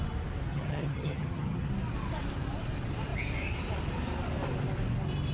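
Street ambience: a steady low rumble of motorcycle and tricycle engines running, with people's voices talking in the background.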